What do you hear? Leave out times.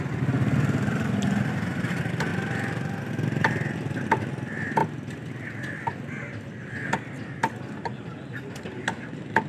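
Meat cleaver chopping chicken on a wooden butcher's block.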